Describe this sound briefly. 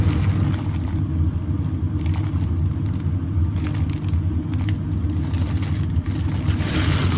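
A plastic bread bag rustling and crinkling in the hands as bread is handled, with light scraping, over a steady low hum.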